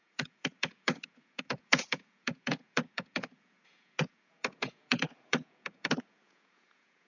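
Typing on a computer keyboard: a quick, uneven run of keystrokes with a short pause about three and a half seconds in, stopping near the end.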